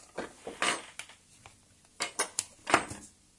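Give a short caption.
Irregular light clicks and small clattering knocks of hand handling on an opened laptop, as a charger cable's plug is pushed into the laptop's DC power jack.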